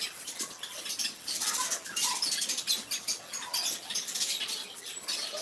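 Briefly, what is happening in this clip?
Pencil scratching on drawing paper in quick, irregular short strokes.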